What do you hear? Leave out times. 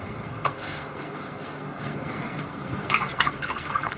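Paintbrush being rinsed in a water pot.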